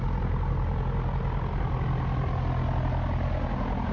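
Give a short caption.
Cessna 175's piston engine and propeller running on a ground run.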